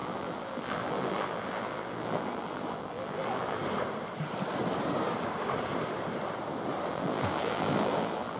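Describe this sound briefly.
Small waves washing onto the beach, with wind buffeting the microphone.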